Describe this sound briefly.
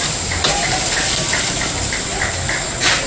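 A palm wine tapper's knife striking and paring the cut tapping face at the top of a palm, refreshing the cut so the sap flows fresh: about six sharp, short knocks at uneven intervals.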